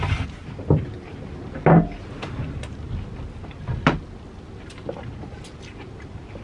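Close-up eating sounds of sushi: chewing, with a few sharp clicks and taps from chopsticks and mouth, the loudest about two seconds in.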